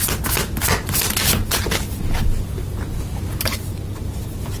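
An oracle card deck being shuffled by hand: a quick run of sharp card clicks and flicks for about two seconds, then a few scattered fainter clicks that die away.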